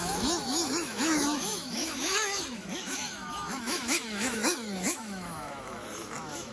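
Several 1/8-scale nitro RC buggies with small two-stroke glow engines, revving and backing off as they race, in quick rising and falling whines.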